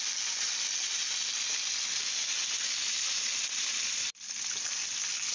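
Thin beef steaks sizzling steadily in hot oil in a frying pan as they are turned with a spatula. The sizzle cuts out for an instant about four and a half seconds in, then carries on.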